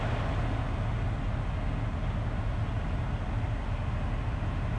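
Steady low rumble of a semi-truck's diesel engine and running noise, heard from inside the cab.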